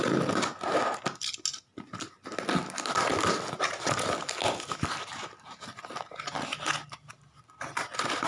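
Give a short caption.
A cardboard shipping box being opened by hand: packing tape cut and torn, cardboard flaps rustling and ripping, with scattered sharp clicks.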